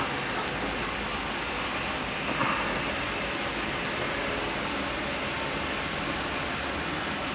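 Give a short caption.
Steady, even hiss of room noise.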